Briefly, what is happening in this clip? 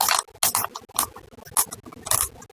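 About a dozen light, irregular clicks and taps from the drawing input, a mouse or stylus, while the on-screen whiteboard is erased, each one short and sharp over near silence.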